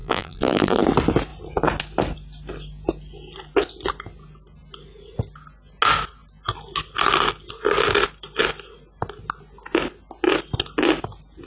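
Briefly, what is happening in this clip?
Hard "Badger" chalk bitten and chewed close to the microphone: a run of short, dry, sharp crunches as pieces are ground between the teeth.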